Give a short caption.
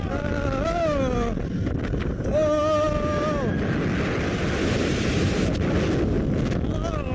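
Riders on a Mack Rides spinning steel roller coaster yelling and whooping.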